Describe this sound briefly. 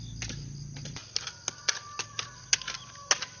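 Insects shrilling steadily in a high band.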